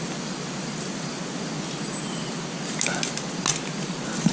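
Low background, then from about three seconds in a few short sharp clicks, one much louder than the others, from a hand caulking gun as it is squeezed to push sealant onto a sheet-metal seam.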